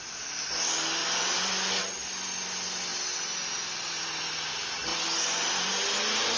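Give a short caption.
BMW F10 M5's twin-turbo V8 revving hard on a chassis dynamometer, the rear wheels spinning on the rollers as the engine climbs in pitch in several sweeps through the gears.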